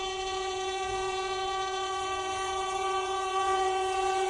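Horn of an approaching WAP7 electric locomotive held in one long steady blast, growing louder as the train nears.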